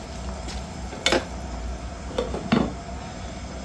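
A glass lid being put on a metal cooking pot: a clink about a second in, then two more knocks a little later as it settles, over a steady low hum.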